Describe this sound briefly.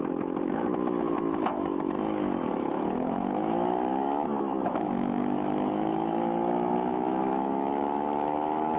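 Hercules Prima 5 moped's small two-stroke engine running through a tuning exhaust with a shortened header, with a crackle.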